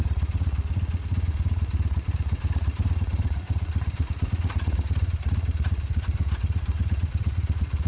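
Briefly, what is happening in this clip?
Motorcycle engine running steadily and loudly through an aftermarket exhaust during a sound check.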